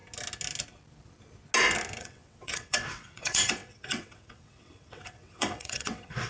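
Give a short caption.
Hand ratchet clicking in short irregular runs, with metal clinks of wrench on bolt, as the 14 mm brake caliper bolts are tightened while an open-end wrench holds the guide pin.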